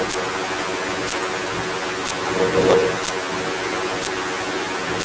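Steady ticking: six sharp, even ticks, one about every second, over a faint hiss.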